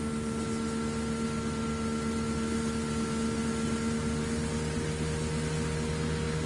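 Sharmax 9.8 outboard motor running steadily at speed, driving an inflatable boat, with water and wind noise; the engine note drops slightly about halfway through.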